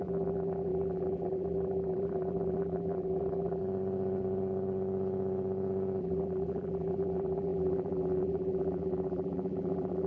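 Nissan 350Z's 3.5-litre V6 idling steadily through its exhaust shortly after a cold start, with no revving.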